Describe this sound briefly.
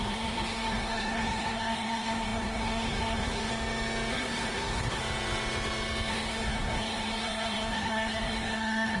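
Radio-controlled model helicopter flying.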